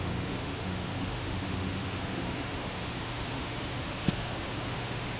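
Steady background hiss with a low hum: quiet room tone with no cat calls, and one faint click about four seconds in.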